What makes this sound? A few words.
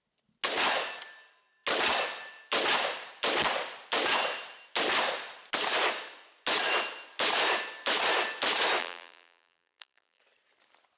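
rifle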